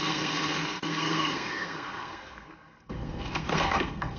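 Food processor chopping pecans, then switched off about one and a half seconds in, its motor whine falling in pitch as the blade spins down to silence. Near the end come a few sharp clicks and knocks as the plastic lid is handled.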